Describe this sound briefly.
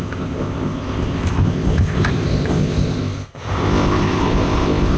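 New York City subway train rumbling, growing louder over the stretch.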